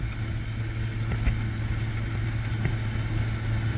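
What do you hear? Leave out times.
Air Tractor 502's PT6A turboprop engine and propeller running steadily, heard from inside the cockpit as the plane rolls along a dirt strip.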